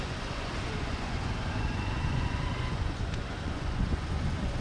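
Wind buffeting the microphone of an action camera on a moving vehicle, over engine and road rumble from traffic.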